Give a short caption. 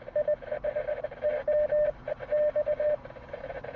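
Morse code CQ from a fox-hunt hidden transmitter, heard through a ham radio's speaker as a single keyed tone beeping in dots and dashes over static hiss. The signal is weak, barely breaking squelch.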